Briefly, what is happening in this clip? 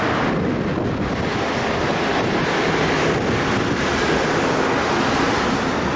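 A freight train hauled by a Shaoshan 3 electric locomotive approaching, heard as a steady rushing rumble.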